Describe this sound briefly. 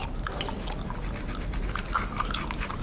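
Bubblegum being chewed and cracked with sharp, irregular pops close to the microphone, mixed with the scratchy rasp of a comb's tail being worked through coily hair on the scalp.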